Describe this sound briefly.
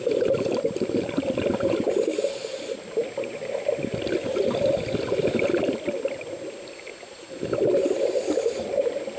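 Scuba regulator breathing underwater.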